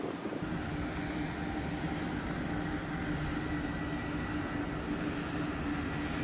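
Train locomotive running steadily: an even rumble with a steady low hum, starting about half a second in.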